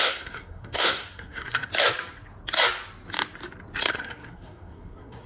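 Plastic pop tubes, the corrugated stretch-tube arms of a toy, being pulled out and pushed back, each stretch giving a short crackling rattle as the ribs snap open. Six such stretches come about a second apart.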